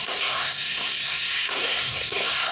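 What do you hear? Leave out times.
Metal spatula stirring and scraping fried soya chunks through masala in a kadai, with scrapes and clicks against the pan and oil sizzling.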